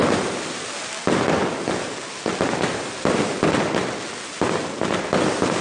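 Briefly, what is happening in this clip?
Mascletà fireworks.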